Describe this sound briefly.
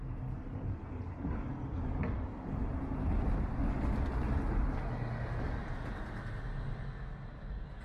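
Passing city street traffic, cars and a bus.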